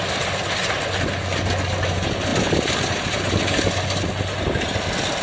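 Kubota DC70 combine harvester's diesel engine running steadily with a low hum while it cuts standing rice.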